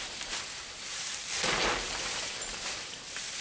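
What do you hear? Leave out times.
Bundles of harvested rice stalks being beaten by hand against a threshing frame to knock the grain loose.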